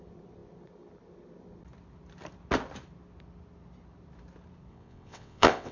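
Two sharp knocks about three seconds apart, the second one louder, over a faint steady hum.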